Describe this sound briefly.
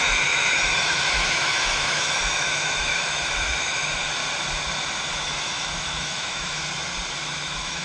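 Airbus A319 jet engines running at idle after startup: a steady hiss with a faint high whine, fading gradually.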